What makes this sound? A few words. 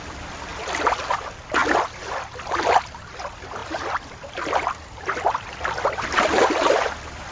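water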